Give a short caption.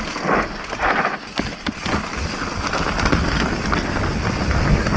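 Mountain bike riding down a rocky dirt trail: tyres crunching over loose stones and leaves and the bike rattling over bumps.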